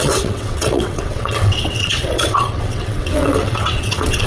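Close-up eating sounds of a seafood boil: scattered clicks and cracks as crab legs and shrimp are pulled apart, with wet chewing and lip-smacking. A low steady hum runs underneath.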